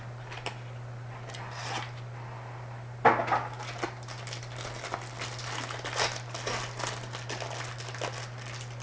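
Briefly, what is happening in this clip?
A few sharp knocks as a trading-card box is handled.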